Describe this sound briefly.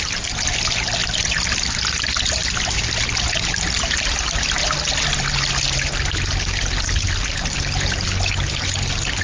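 Small stream flowing: a steady trickling, splashing water sound full of tiny crackles.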